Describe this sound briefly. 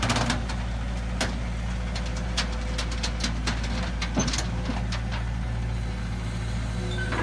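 New Holland L160 skid steer loader's diesel engine running steadily while the machine drives off a steel equipment trailer.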